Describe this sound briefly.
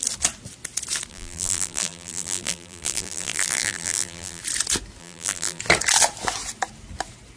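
Fingers pressing and squeezing clear slime full of foam beads, making a dense run of irregular small crackles and pops.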